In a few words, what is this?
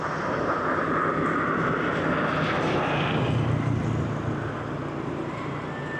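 traffic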